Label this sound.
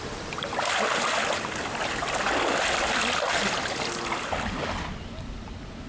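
moose calf splashing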